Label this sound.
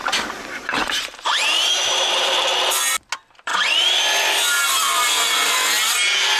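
circular saw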